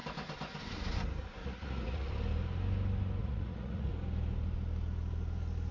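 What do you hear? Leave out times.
Mercedes 190E's M103 straight-six being started.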